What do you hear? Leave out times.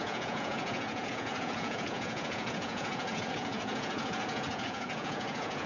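Miniature railway train running along the track, heard from low on one of its cars: a steady, loud running noise of wheels on the rails with the locomotive working ahead.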